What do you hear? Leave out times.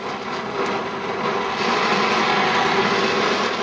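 Cobra oxy-fuel torch flame hissing steadily on molten steel, with a few short crackles.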